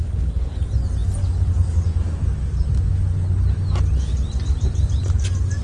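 Outdoor ambience dominated by a steady low rumble of wind on the microphone, with a quick series of high bird chirps about three and a half to five and a half seconds in.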